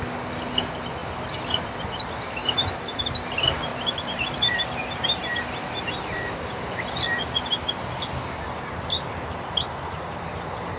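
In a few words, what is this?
bird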